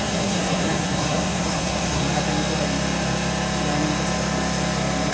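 Steady engine-like drone with a fixed low hum, unchanging in level, under a faint low murmur of a voice leading a quiet prayer.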